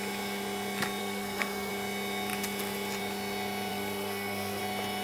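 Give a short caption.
Electric stand mixer running steadily, its motor humming evenly as it beats batter in the bowl. A few light clicks and rustles come from a paper sachet of baking soda being handled.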